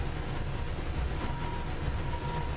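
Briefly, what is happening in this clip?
Light rail train running, heard from inside the passenger car: a steady, loud low rumble.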